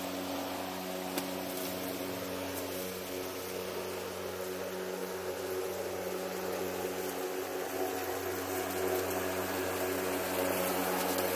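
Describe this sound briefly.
Hart 40-volt brushless cordless lawn mower running and cutting grass: a steady electric hum with a low, even pitch, slowly growing louder as it comes closer.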